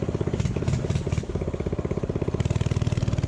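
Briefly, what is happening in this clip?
Minibike's small engine running, with its speed and loudness rising and falling a little.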